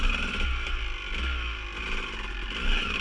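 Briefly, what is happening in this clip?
Dirt bike engine running and revving up and down in pitch as the bike is ridden over wet rocks and mud, with clattering and scraping.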